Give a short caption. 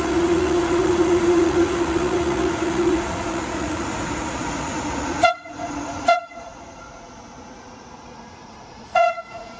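A train passing through the station sounds a long, steady horn over loud rail noise.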